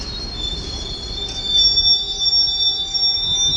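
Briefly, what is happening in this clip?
Ballast hopper wagons of an infrastructure freight train rolling through curved track, their wheels squealing on the rails in several high, steady tones over a low rumble.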